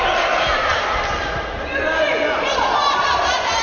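Boxing crowd shouting, several voices calling out over one another, some calls held long.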